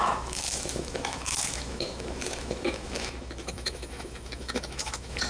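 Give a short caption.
A person biting and chewing crusty ciabatta: a string of short crunches and mouth clicks.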